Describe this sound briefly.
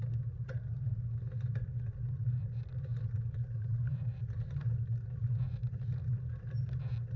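Steady wind rush and tyre rumble from a road bicycle, picked up by a handlebar-mounted camera's microphone.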